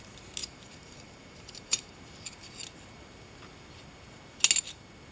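Light metallic clicks and ticks of a brass rod being worked through the knuckles of a sheet-brass barrel hinge, test-fitting it for rough spots. A few single clicks come first, then a quick cluster of louder clicks near the end.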